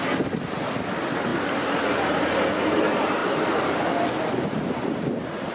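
Steady road-traffic noise from a busy multi-lane city street: a continuous rush of passing cars and trucks.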